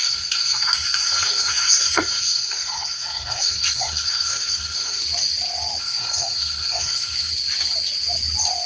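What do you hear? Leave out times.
Forest ambience: a steady, high insect chorus.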